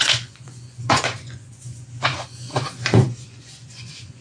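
A handful of small, sharp clicks and taps from handling a makeup palette and a loose eyeshadow pan, over a faint steady low hum.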